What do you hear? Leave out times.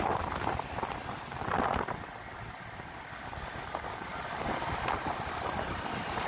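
Motorbike running along a town street in traffic: steady engine and road noise from the ridden bike.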